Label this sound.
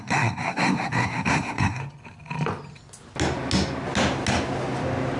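hand saw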